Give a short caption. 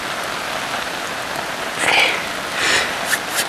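Wood campfire hissing and crackling steadily.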